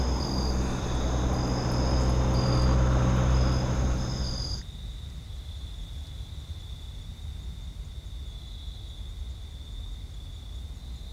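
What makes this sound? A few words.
crickets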